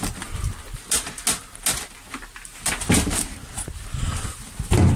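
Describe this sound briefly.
Irregular knocks, bumps and scrapes as someone clambers in through a wooden window frame, with the camera knocking against the frame and sill.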